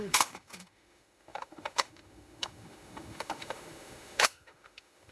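Scattered sharp clicks and knocks from handling a bullpup shotgun, with one much louder sharp crack about four and a half seconds in.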